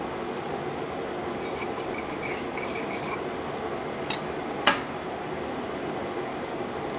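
Steady hiss of background noise, with two sharp clicks about four and a half seconds in, the second louder, from gloved hands handling a bun-topped burger on a board.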